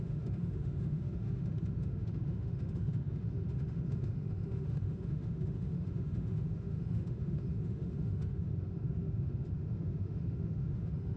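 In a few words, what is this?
airliner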